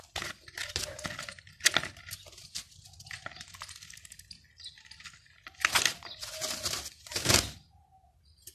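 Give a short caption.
A parakeet bathing in a steel water bowl, dipping and fluttering its wet wings so that water splashes and feathers flap.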